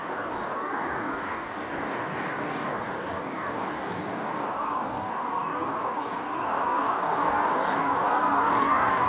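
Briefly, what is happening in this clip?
Jet engines of a Lufthansa Airbus A320 during landing and rollout.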